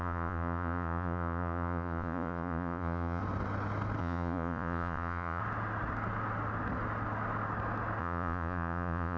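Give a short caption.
Stock exhaust of a Hyundai i20 Elite's 1.2-litre four-cylinder petrol engine while the car is under way, heard from beneath the rear bumper with heavy road and wind noise.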